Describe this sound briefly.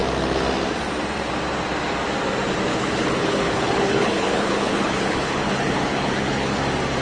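Farm tractor's diesel engine running steadily and faintly as it tows a track-prep drag down the drag strip.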